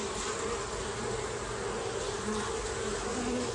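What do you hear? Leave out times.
Honey bees humming from an open hive as a frame covered in bees is held up: a steady hum.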